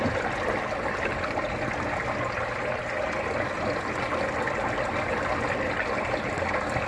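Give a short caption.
Water pouring in thin streams and splashing steadily onto the surface of an aquaponics fish tank.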